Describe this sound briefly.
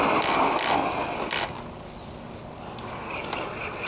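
1/8-scale electric RC car with a Castle Sidewinder 2200 kV brushless system running on a gravel driveway: its tyres churn gravel in several swells as it passes near and moves off again, with many sharp clicks scattered through.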